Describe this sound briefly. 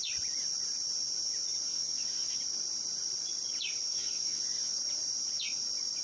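Steady, high-pitched insect chorus from the surrounding desert scrub.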